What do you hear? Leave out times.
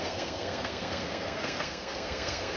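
Freight train of covered hopper wagons rolling past close by, its wheels clattering over the rail joints in a steady clickety-clack.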